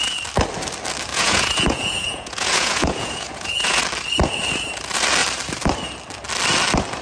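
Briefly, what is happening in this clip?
Fireworks going off in a rapid barrage.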